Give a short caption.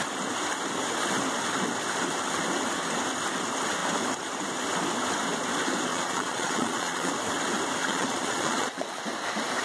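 Creek water rushing steadily down a narrow channel and churning under the paddles of a homemade water wheel.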